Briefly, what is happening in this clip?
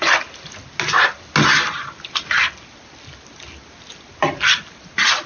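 Spatula scraping and tossing diced sausage, pineapple and vegetables around a nonstick frying pan: about eight short strokes.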